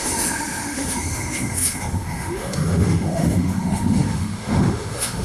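Street ambience with a vehicle driving along the road, a low rumble building from about halfway in, and faint voices in the background.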